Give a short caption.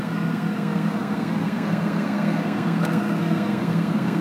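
John Deere S680 combine harvester running under load as it harvests wheat and unloads grain through its auger, with the tractor pulling the chaser bin alongside.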